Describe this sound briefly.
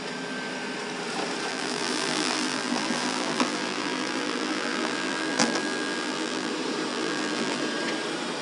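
IKOHS Netbot S15 robot vacuum cleaner running, a steady fan hum with a faint high whine, sweeping up debris sprinkled on the floor.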